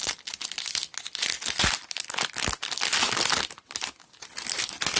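A foil wrapper of a Top Gear Turbo Challenge trading-card pack crinkling and tearing as it is opened, mixed with cards being handled, in an irregular run of crackles and rustles. The crackling is busiest a couple of seconds in and eases off briefly near the end.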